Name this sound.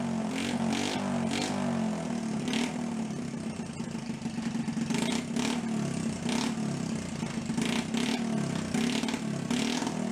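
motorcycle engine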